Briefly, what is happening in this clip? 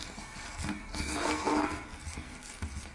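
Hands kneading soft, ghee-mixed maida dough in a steel bowl: soft, irregular squishing and rubbing, with a couple of light knocks against the bowl.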